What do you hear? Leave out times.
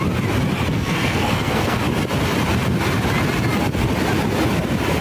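Rough surf breaking and washing up the shore, with heavy wind rumble on the microphone.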